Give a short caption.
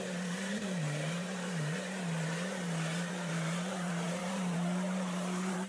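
Land Rover Defender's TD5 five-cylinder turbodiesel, turbo upgraded, revving hard under load on a steep rocky climb. The engine is held high, dipping and rising again and again, with a few sudden breaks in the sound.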